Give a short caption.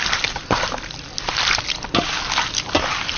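Raw sliced pork being mixed by hand with seasoning on a metal tray.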